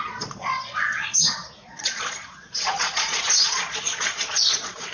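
Water splashing and sloshing in a plastic washbasin as a hand swishes through it, starting about halfway through and going on steadily.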